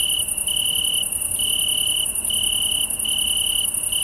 Italian tree cricket is present in most of Europe, especially in the countries around the Mediterranean. The northern boundary runs through northern France, Belgium, southern Germany, the Czech Republic and southern Poland. Adults can be encountered from July through October. These crickets are mainly nocturnal. The males rub their wings together to produce a subtle but constant. They sing from about five o'clock until three o'clock in the morning. After mating, the female lays her eggs in plant stems, especially in grape. In June the nymphs live in the tissue and leaves of the plant. A few days after the last molt the male begins to sing. The hum is coming from the highway bellow.
Praha, Česko, 6 January